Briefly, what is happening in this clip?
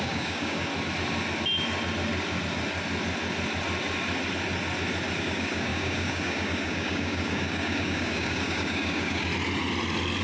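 Tractor diesel engines (a Sonalika DI 50 RX and a TAFE 5450 DI) running steadily under load while working a wet paddy field, a constant low engine drone.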